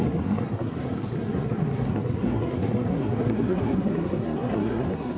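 Wind buffeting the microphone in a loud, rough low rumble, with the faint steady whine of a foam Mugi delta-wing RC plane's motor underneath.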